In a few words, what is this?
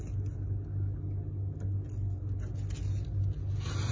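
freezer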